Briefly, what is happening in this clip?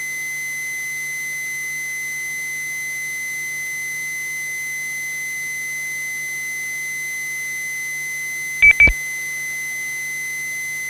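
A steady, thin, high-pitched tone, near 2 kHz, hums on a two-way radio feed while no one is transmitting.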